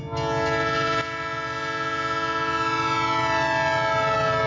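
Passenger train passing a grade crossing, its multi-note horn sounding one long chord over the rumble of the cars. The chord slides gradually lower in pitch during the second half as the train goes by.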